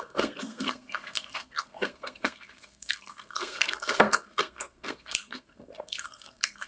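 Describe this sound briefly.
Close-miked eating.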